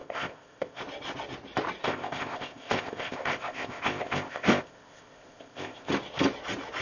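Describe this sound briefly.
Homemade draw-knife, made from an old steel brake disc, scraping a wooden stick held in a vise.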